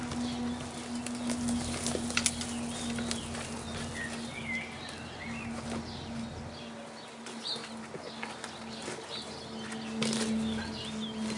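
Small birds chirping and twittering over a steady low hum, with occasional rustles and sharp snaps of weeds being pulled from soil.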